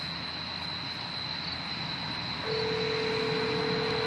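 Crickets chirping steadily at a high pitch. About two-thirds of the way in, a telephone ringback tone starts and holds for about two seconds: the call ringing at the other end before it is answered.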